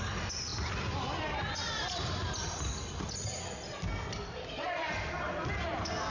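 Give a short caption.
A basketball bouncing on an indoor court over and over, with short high squeaks and indistinct voices echoing in a large hall.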